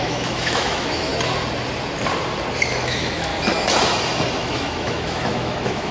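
Badminton rally: a shuttlecock struck back and forth by rackets, heard as several sharp hits a second or so apart, the loudest about three and a half seconds in, with a brief shoe squeak on the court mat. A steady low hum runs underneath.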